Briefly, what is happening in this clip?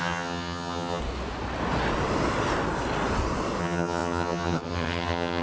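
Small surf waves breaking on a sandy beach, a steady wash that swells and eases, with wind buffeting the microphone.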